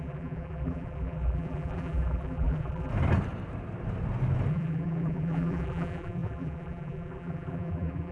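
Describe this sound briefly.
Car engine and road noise from inside a moving car.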